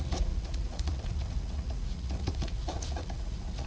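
Pen writing on paper: faint scratches and small ticks as a word is written out, with a steady low hum underneath.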